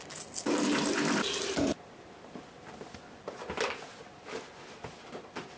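Water running from a tap into a bathroom sink for about a second and a half, cut off by one sharp, loud knock. Then faint scattered clicks and rustles of handling.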